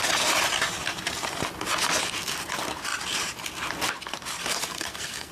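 Cardboard packaging being handled: a cardboard insert rustling and scraping as paper leaflets are worked out of its sleeve, with irregular sharp clicks and taps.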